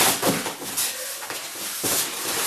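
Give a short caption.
Gift-wrapping paper and a cardboard box crackling, rustling and tearing as a dog rips into the present with its mouth.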